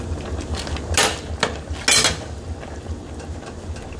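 A few sharp clinks of a kitchen utensil against a cooking pot, the loudest about two seconds in, over a low steady hum.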